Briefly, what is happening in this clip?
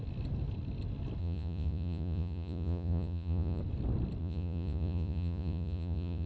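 Steady low rumble of wind and road vibration picked up by a bicycle-mounted camera while riding.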